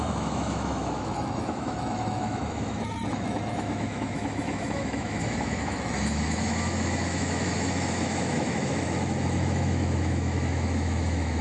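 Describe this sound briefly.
Diesel engines of dump trucks and a crawler bulldozer running under load, a low rumble that swells and eases several times.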